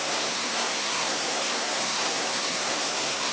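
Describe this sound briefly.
Waterfall cascading over rocks into a pool: a loud, steady rush of falling water.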